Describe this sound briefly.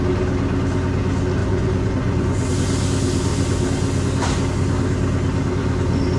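ER9M electric multiple unit humming steadily, a low electrical drone with rumble.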